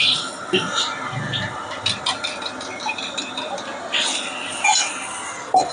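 Eggs poured into hot oil in a steel wok, sizzling in hissing bursts, with clinks of a metal spoon and mug against the wok. The loudest hiss comes about four seconds in, and a single sharp metal knock follows near the end.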